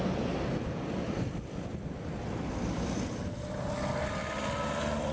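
Road traffic noise with wind on the microphone. About halfway through, a passing car's engine hum comes in, rising slightly in pitch.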